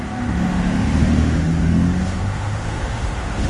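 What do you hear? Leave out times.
Sports car engines revving and accelerating in street traffic: deep engine notes that rise and fall in pitch several times.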